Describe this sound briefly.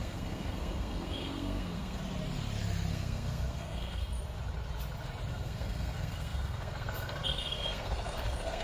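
Steady low rumble of road vehicle engines in traffic.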